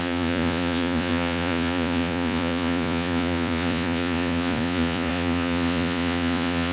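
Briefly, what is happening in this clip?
Underwater hydrophone recording of the MSC Grandiosa cruise ship's propellers as she moves at slow speed.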